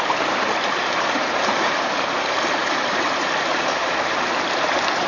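Shallow water flowing, a steady even rushing wash.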